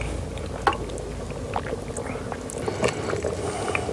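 A pot of stew simmering on an electric hot plate, a low steady bubbling, with a few faint clicks of a spoon and glass spice jars.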